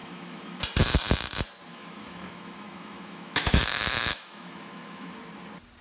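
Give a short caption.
MIG welder laying three tack welds on a mild-steel bracket.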